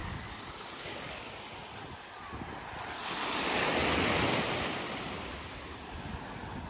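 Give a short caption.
Sea surf.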